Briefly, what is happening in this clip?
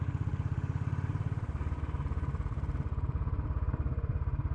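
Royal Enfield single-cylinder motorcycle running under way in traffic, its exhaust note steady and low.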